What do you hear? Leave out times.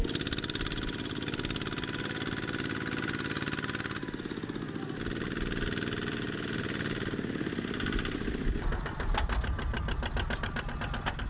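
Two-wheel walking tractor's single-cylinder diesel engine running steadily under load as it pulls a loaded trailer, with a rapid knocking chug.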